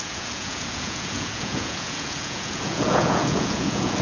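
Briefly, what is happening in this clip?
Thunderstorm: steady rain hissing and pattering on surfaces.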